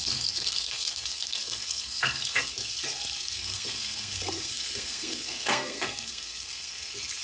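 Butter sizzling as it melts in hot oil in a kadhai, a steady frying hiss that eases off a little toward the end. A few sharp clicks, the loudest about five seconds in.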